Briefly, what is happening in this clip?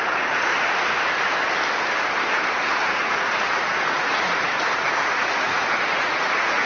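Audience applauding.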